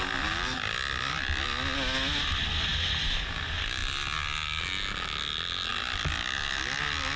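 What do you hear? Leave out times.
Motocross bike engine revving hard and dropping off again and again, its pitch sweeping up and down through the gears under race throttle. A steady rush of wind on the helmet-mounted camera runs under it.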